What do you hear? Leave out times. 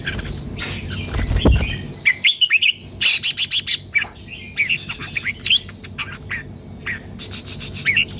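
Caged red-whiskered bulbul singing short, repeated warbled phrases.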